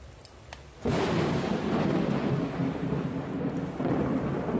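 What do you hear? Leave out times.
Steady heavy rain.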